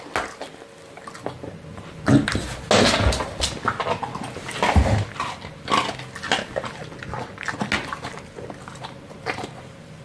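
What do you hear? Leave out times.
A dog crunching and chewing hard dog biscuits. Sharp crunches come in irregular bouts with pauses between.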